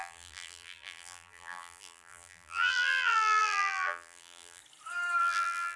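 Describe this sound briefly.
Domestic cat meowing again and again while being washed, about ten calls, some short and some drawn out and sliding down in pitch. Water splashes faintly in a stainless steel sink between calls.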